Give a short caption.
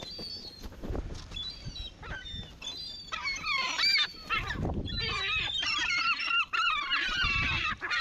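Herring gulls calling.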